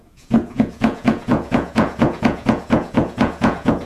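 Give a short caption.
Soba knife chopping folded buckwheat noodle dough through to a wooden board, guided along a wooden guide board.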